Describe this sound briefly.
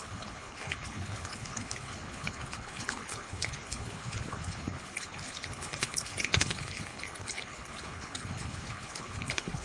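Two kittens licking and lapping at a chocolate-coated ice cream bar: a run of small wet clicks and smacks.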